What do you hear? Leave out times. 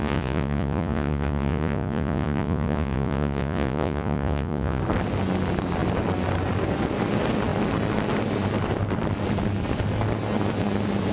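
Multirotor drone's propellers running with a steady hum.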